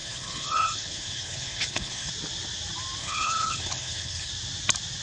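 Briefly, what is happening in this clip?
Infant long-tailed macaque crying.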